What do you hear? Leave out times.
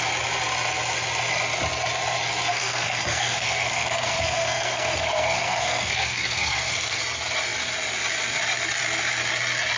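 The small motor and gears of a 1968 Ideal Motorific Boaterific toy outboard, driving an Avenger toy boat, running steadily with a mechanical whir.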